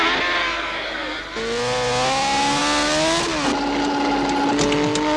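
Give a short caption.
Open-wheel single-seater race car engines running at high revs, the note climbing and falling as the cars pass and shift gear.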